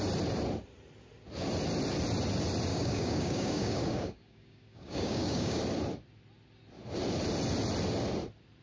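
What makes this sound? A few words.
balloon burner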